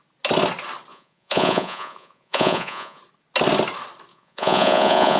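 Homelite 990 gear-drive two-stroke chainsaw, whose compression is very low, being pull-started: the starter rope is yanked about once a second, turning the engine over five times. On the sixth pull the engine fires and runs loudly for about a second on primed fuel, then cuts out.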